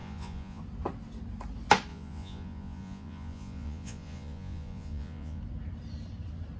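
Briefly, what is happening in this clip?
Steady low hum inside a stationary ETR600 high-speed train carriage, broken by a few sharp knocks and clicks from handling the seat and table fittings.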